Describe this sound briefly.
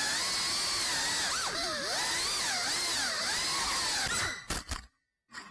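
FPV drone motors whining, the pitch constantly swooping up and down as the throttle changes.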